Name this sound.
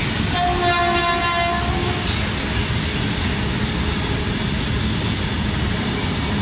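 freight train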